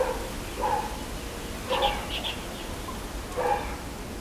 Fangliou Rd., Fangyuan Township - All kinds of poultry
Birds singing, Chicken sounds, Turkey calls, Zoom H6
Fangyuan Township, Changhua County, Taiwan, 6 January, ~17:00